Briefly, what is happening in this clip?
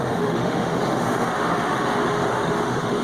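Lennox LRP16 two-stage rooftop packaged unit running steadily on first-stage cooling: an even rush of air from the fan with a low, steady compressor hum. It is running on the lower, quieter stage.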